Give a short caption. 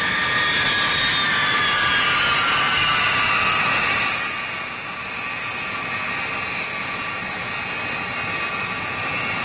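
Jet airliner engines whining.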